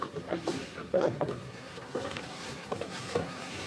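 A Bessey clamp being slid into the T-track of an aluminium guide rail and tightened onto plywood: a scatter of short clicks and knocks, metal and plastic on wood.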